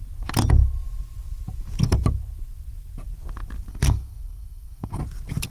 Sound effects > Vehicles
Ford 115 T350 - Cealing light switch
2025, SM57, 2003, Van, A2WS, Tascam, FR-AV2, Ford-Transit, August, Vehicle, Old, France, Mono, 115, Single-mic-mono, 2003-model, T350, Ford